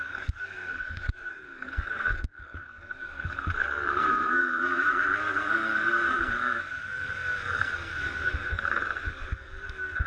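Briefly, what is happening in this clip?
Motocross bike engine revving up and down as it is ridden hard around a dirt track, heard from a helmet-mounted camera with wind rumble on the microphone.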